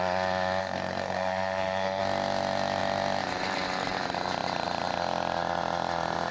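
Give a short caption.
A small two-stroke engine on a motorized Huffy bicycle running under way. Its pitch climbs several times as the throttle is opened and the bike gathers speed, with short dips when the throttle is eased.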